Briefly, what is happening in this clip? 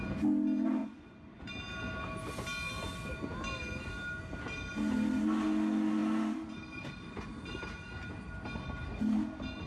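Southern Railway No. 401 steam locomotive blowing its whistle in several blasts.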